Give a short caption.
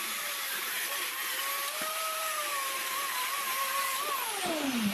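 Angle grinder cutting a steel flat bar clamped in a vise, its whine wavering under load.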